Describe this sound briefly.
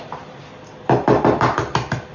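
Eggs being cracked.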